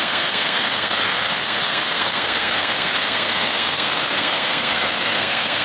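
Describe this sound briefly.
A waterfall pouring and splashing onto rocks close by: a loud, steady hiss of rushing water that stays even throughout.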